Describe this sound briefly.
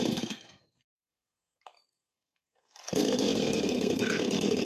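Two-stroke chainsaw running at speed, its Walbro carburettor just set with the L screw one and a half turns out and the H screw a quarter turn out.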